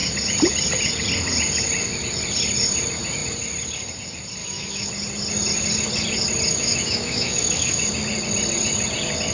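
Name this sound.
insects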